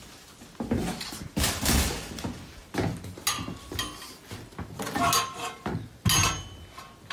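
Cage parts and packing being handled: a run of irregular rustles, scrapes and light knocks, the loudest a sharp clatter about six seconds in.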